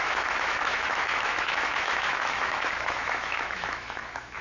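Audience applauding, a dense spatter of many hands clapping that dies away near the end.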